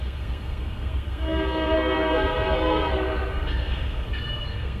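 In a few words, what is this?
train horn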